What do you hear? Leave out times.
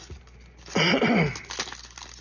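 A baseball card pack wrapper being torn open and crinkled by hand: a dense run of crackling and small snaps.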